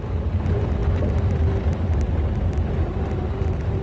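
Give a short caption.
Inside the cabin of a 1977 Triumph Dolomite 1850 HL cruising: the 1850 cc slant-four engine's low drone and road rumble, with a steady transmission whine held at one pitch.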